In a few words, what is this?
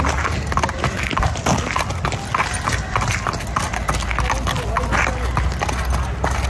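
horse hooves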